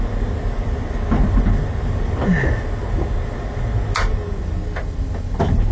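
Steady low rumble, with a sharp click about three and a half seconds in and two knocks near the end.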